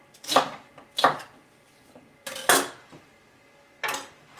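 Large kitchen knife chopping rhubarb stalks on a wooden cutting board: two sharp chops in the first second and a half, then a louder, longer knock near the middle and a shorter one near the end.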